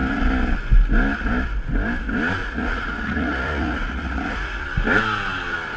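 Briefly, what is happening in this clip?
Enduro dirt bike engine revving up and down repeatedly under throttle while climbing through rough ground, with steady wind and brush noise.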